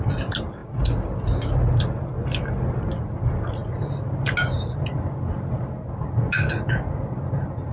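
Metal forks clinking and scraping on a ceramic plate while people chew, heard as many short, irregular clicks over a low steady hum.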